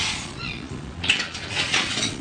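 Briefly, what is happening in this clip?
Metal clinking and rattling from a charcoal water smoker's grate and body as ribs are set on the bottom rack, a string of irregular sharp clinks.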